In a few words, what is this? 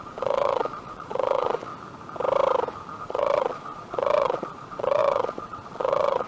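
animal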